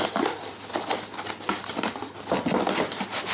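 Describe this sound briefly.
A cardboard box being opened by hand: the lid flap and the inner cardboard insert scrape and rub against the box, with irregular rustles and small knocks.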